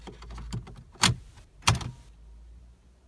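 Car key and dashboard controls being handled: a few small clicks and rattles, then two sharp clicks a little over half a second apart, over a low steady hum.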